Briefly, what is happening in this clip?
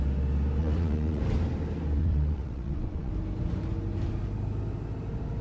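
Inside a Volvo B5LH hybrid double-decker bus on the move: a steady low engine drone and road rumble, with a few brief rattles from the body.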